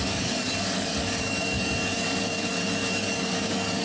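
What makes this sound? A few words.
machine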